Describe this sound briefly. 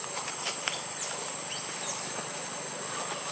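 Steady high-pitched insect drone over a constant hiss.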